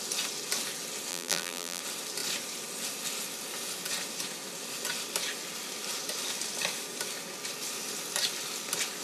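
Spaghetti in tomato sauce sizzling in a frying pan as it is tossed with a spatula and wooden chopsticks. A steady sizzle runs throughout, with a short scrape or click of the utensils against the pan every second or so.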